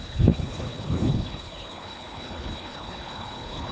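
Open-field ambience with a faint steady high-pitched tone, broken by two short low thumps, one about half a second in and a longer one about a second later.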